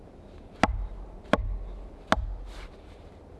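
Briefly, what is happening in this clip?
Hatchet splitting firewood: the blade, set in a piece of wood, is struck down onto a wooden stump again and again.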